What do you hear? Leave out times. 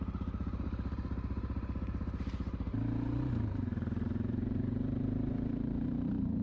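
A 2011 Honda XR650L's air-cooled single-cylinder four-stroke engine idles steadily.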